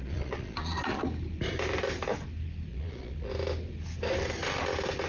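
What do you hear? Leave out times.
Breaths close to the microphone, several short rushes of air, with a few small clicks of tools and parts being handled, over a low steady hum.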